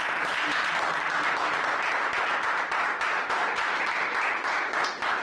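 Audience applauding, many hands clapping at once. It starts suddenly, holds steady, and stops near the end.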